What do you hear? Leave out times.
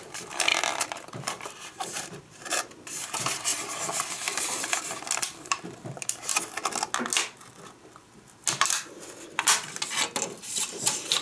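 Thin plastic mould tray crackling and clicking as hardened candy fish are pried out of it and lifted by their string, in irregular bursts of small clicks.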